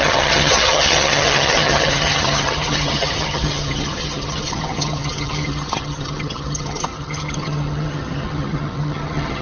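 Lamb broth poured into a stainless steel pot of artichokes and meat, a steady splashing pour that is loudest about half a second in and then slowly tails off.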